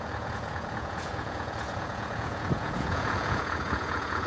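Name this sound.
truck engine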